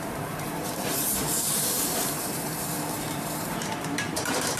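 Fish fillet sizzling on a hot flat-top griddle, the hiss swelling loud about a second in and fading a second later. Near the end come several sharp clinks of metal utensils against pans, over a steady low hum.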